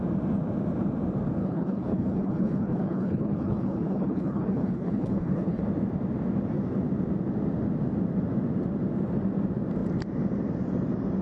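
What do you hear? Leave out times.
Airliner cabin noise on the descent to landing: a steady drone of engines and airflow with a strong low hum, heard from inside the cabin.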